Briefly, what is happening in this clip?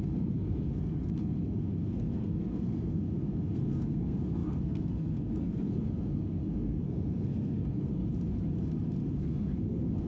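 Airliner cabin noise in flight: the steady, low rumble of the engines and the airflow past the fuselage, heard from inside the cabin.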